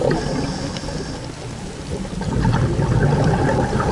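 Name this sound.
scuba bubbles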